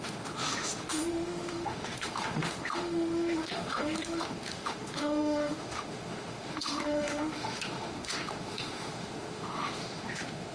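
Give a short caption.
A person chewing and biting buffalo chicken wings close to the microphone: many small, sharp, wet mouth clicks and smacks, with several short steady hums in between.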